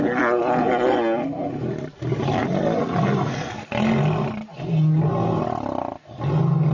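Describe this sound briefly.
Male lions snarling and growling at one another over a carcass.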